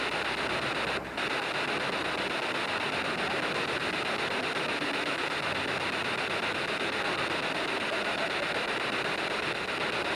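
SB7 spirit box radio sweeping through stations, giving a steady rush of static with a brief break about a second in.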